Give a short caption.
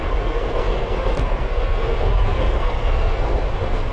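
Moving PKP Intercity passenger train heard from inside the carriage.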